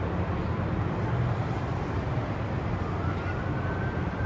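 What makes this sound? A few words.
siren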